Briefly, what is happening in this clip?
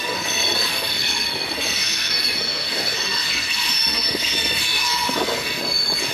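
Freight train's grain hopper cars rolling through a curve, their wheels squealing in shifting high-pitched tones, with scattered knocks from the wheels.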